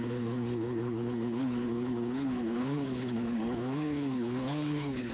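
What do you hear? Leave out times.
Dirt bike engine revving hard and unevenly under heavy load on a steep muddy hill climb, the revs rising and falling over and over as the throttle is worked. The engine briefly drops and picks up again several times.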